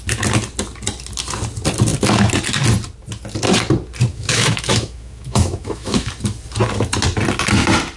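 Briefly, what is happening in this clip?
Cardboard box being opened by hand: a knife slitting the top seam, the flaps pulled back and the contents handled, heard as a long run of irregular scrapes, rips and clicks.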